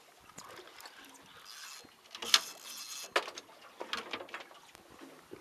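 Scattered clicks and knocks from a spinning reel and rod being worked by hand while a fish is played, over faint wind and water noise. The sharpest click comes about two seconds in, another about a second later.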